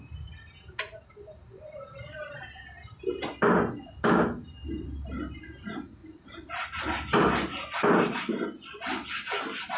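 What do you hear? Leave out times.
Wood being worked by hand.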